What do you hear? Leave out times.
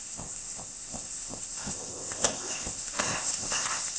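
Boiled horse gram frying in oil in a nonstick pan, sizzling steadily, while a slotted metal spatula scrapes and stirs through it in repeated strokes.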